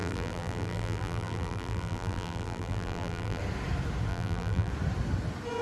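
Street traffic noise with a steady low rumble, and a vehicle horn sounding one steady note for about a second near the end.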